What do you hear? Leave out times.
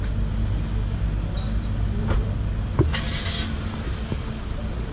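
Steady low engine drone with a constant hum.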